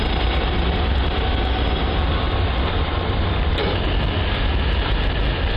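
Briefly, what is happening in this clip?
Loud, steady running of a Class 66 diesel-electric freight locomotive's two-stroke V12 engine as it pulls a train of steel-coil wagons past.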